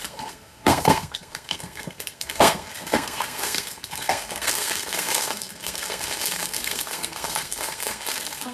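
Crinkling and rustling of a foil wrapper and small cardboard box as a mystery mini figure is unwrapped by hand, with two sharp clicks about a half and two and a half seconds in.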